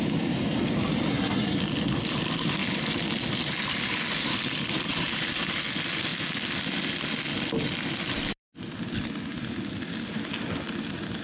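Diced potatoes frying in oil in a cast iron skillet on a camp stove: a steady sizzle with one sharp knock about two-thirds through. After a brief break, a fried egg and a green chile sizzle more quietly in the skillet.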